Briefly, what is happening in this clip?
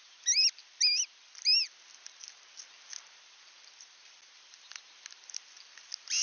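Ospreys at the nest giving high, thin chirps in quick runs, in three bouts with pauses between, while the adult tears a fish to feed its chick; a few sharp clicks fall in the gaps.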